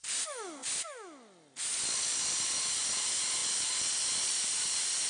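Angle grinder with an abrasive cut-off wheel: two short bursts, each followed by the motor winding down with a falling pitch, then from about two seconds in a steady loud cut through steel.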